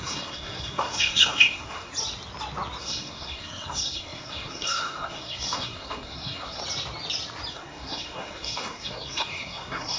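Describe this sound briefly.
Chickens clucking.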